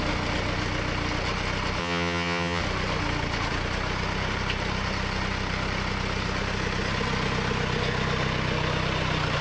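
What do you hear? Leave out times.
Diesel engine running at low speed.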